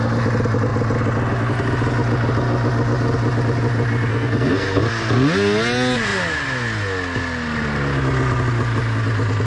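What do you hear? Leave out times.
Snowmobile engine running at a steady speed while the sled is buried in deep snow.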